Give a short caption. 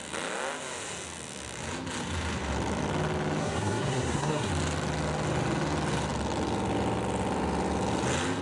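Two gasser drag cars' engines running loud on the starting line.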